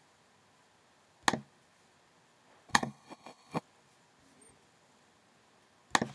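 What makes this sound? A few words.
mouse click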